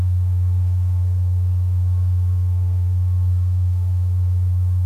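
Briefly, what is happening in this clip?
Steady low electrical hum: one unchanging low tone with nothing else over it.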